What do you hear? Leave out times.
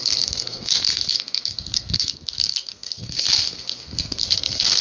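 Foil wrapper of a Duel Masters DM-01 trading-card booster pack crinkling and tearing as it is opened.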